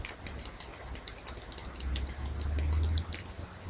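Mobile phone keypad being thumbed while texting: a quick, irregular run of small plastic key clicks.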